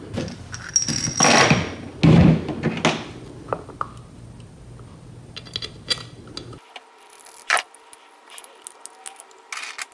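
Small steel screws clinking on the hard shop floor: a sharp metallic clink about one and a half seconds in, then scattered light clicks as the screws are picked up one by one.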